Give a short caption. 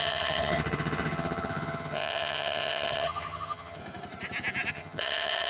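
A man mimicking sheep and goat bleats with his voice.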